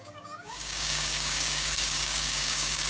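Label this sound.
cooking pot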